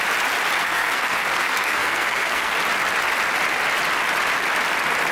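Live audience applauding steadily at the end of a stand-up comedy set.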